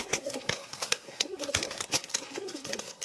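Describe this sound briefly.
Domestic homing pigeons cooing repeatedly, in low wavering phrases. Many sharp clicks and knocks come through the cooing.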